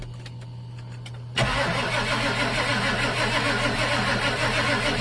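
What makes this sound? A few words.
engine starter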